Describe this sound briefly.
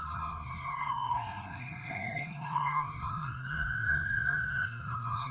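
Fire truck siren on a wail.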